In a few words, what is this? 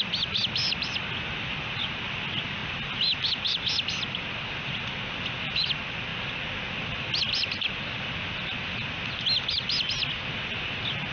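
osprey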